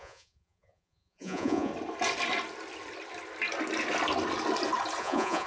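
Toilet flushing: after a short quiet, the flush starts suddenly about one and a half seconds in and the water rushes and swirls down the bowl.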